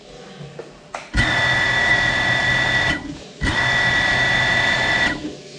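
FPV cinewhoop drone's brushless motors and ducted propellers spinning up twice, each a steady high whine of under two seconds that starts and stops abruptly, with a short pause between. A brief click comes just before the first run.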